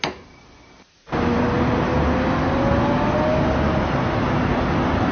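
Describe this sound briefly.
A few faint clicks.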